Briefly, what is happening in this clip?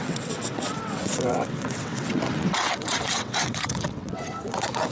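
Scissors cutting through a plastic drink bottle.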